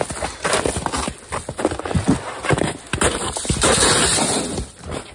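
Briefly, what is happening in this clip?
Cattle in a pen.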